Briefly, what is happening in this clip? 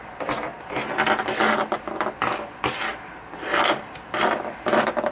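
Small plastic toy figures tapping, clicking and sliding on a wooden tabletop as they are picked up and set down, with scraping in between.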